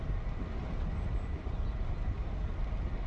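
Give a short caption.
Wind buffeting the microphone of a camera on a moving bicycle, a steady, loud low rumble, with the bike's tyres running on tarmac.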